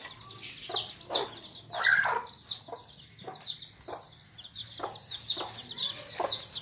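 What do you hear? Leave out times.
A mother hen gives repeated short clucks, the loud, agitated clucking of a hen guarding her chicks. Behind it her brood of chicks peep high and fast all the way through.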